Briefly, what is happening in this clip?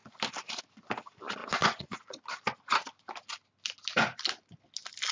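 Sealed trading card pack being torn open by hand: the wrapper crinkles and tears in irregular bursts, with small clicks and rustles as the cards are pulled out and handled.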